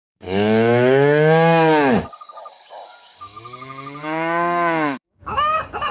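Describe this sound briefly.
Cattle mooing.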